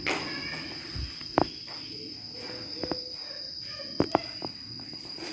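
Mattress being handled on a wooden bunk bed: a few short knocks, a sharp one about one and a half seconds in and two more close together past the middle. A steady high-pitched tone runs underneath throughout.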